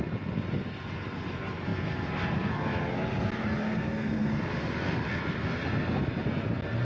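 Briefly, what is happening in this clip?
Snowmobile engines running hard, their pitch rising and falling as the throttle changes.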